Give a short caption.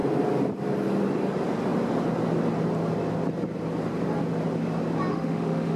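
A harbour ferry's engines running with a steady drone, over wind and water noise on the open deck.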